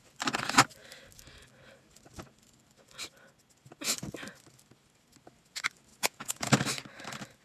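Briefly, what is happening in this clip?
Makeup being handled and applied: irregular bursts of rustling and brushing from brushes and compacts, with a few sharp clicks and taps from cases and containers.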